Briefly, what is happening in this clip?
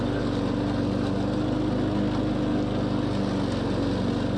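Walk-behind rotary lawn mower's small petrol engine running steadily while cutting grass.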